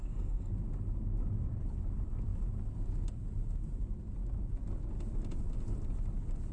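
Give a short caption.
Steady low rumble of a car moving along a rough dirt road, heard from inside the cabin: engine and tyre noise with occasional small knocks.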